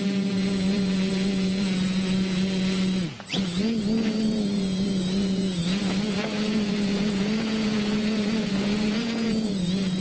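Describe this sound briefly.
Electric motors and propellers of a small radio-controlled aircraft, heard through its onboard camera.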